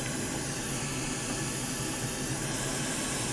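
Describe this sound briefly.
Hot air rework station blowing a steady hiss of air while a small capacitor held in tweezers is reflowed onto a laptop motherboard.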